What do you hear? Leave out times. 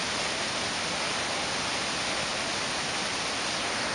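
Steady rushing roar of the flood-swollen Ottauquechee River pouring over a road and through the trees.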